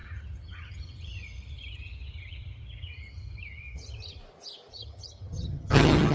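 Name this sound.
thunderstorm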